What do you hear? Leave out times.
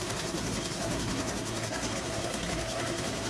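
Bell UH-1B Huey helicopter heard from inside the cabin during takeoff and climb-out: its Lycoming T53 turboshaft and main rotor running loud and steady.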